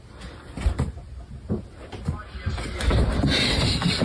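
A few light knocks and taps, then a person's voice over the last second.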